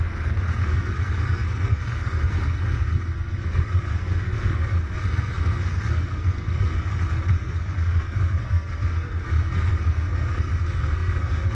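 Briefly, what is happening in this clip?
Motorcycle engine pulling up through the revs as the bike accelerates, with wind rushing over the camera's microphone.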